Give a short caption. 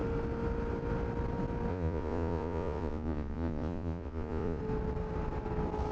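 Honda Hornet 600's inline-four engine running at a steady highway cruise, its pitch shifting slightly in small steps, under heavy wind rush.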